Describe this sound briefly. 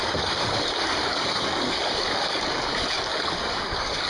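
River riffle rushing and splashing around a kayak's bow, a steady wash of fast shallow water.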